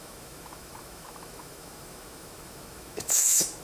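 Emerson Designer ceiling fan's K55 motor running at medium speed on a solid-state control, so quiet that it gives no hum, only a faint steady whoosh. About three seconds in there is a short hiss.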